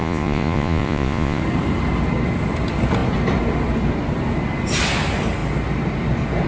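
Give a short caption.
Washington Metro 3000-series subway train at the platform.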